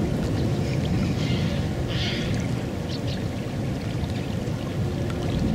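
Wind rumbling on the microphone over the lapping of small waves at the pond's edge, with a few faint ticks and a brief hiss about one and a half seconds in.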